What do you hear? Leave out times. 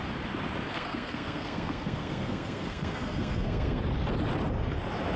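Wind blasting the camera microphone over rushing whitewater while windsurfing through surf.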